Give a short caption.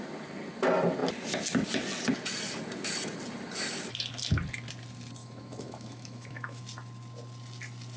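Clatter and knocks of kitchen pots and utensils.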